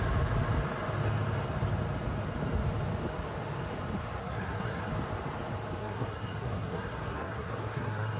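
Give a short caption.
Diesel engines of Caterpillar 140M motor graders running as they pass: a steady low engine hum, its loudness swelling and easing slightly.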